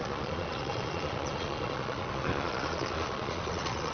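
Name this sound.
cast net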